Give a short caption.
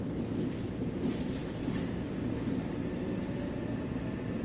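Seibu Railway commuter train running along the track: a steady rumble of wheels on rails, with a few sharp clicks from rail joints.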